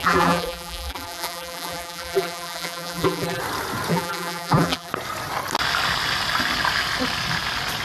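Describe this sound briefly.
Food frying in hot oil, sizzling steadily.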